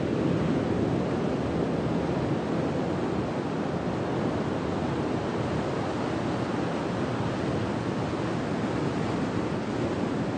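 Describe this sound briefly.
Heavy ocean surf after a storm, breaking and washing in over a rocky, cobbled shore.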